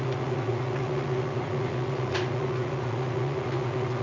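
Steady low hum over a faint hiss, with one faint short click a little over two seconds in.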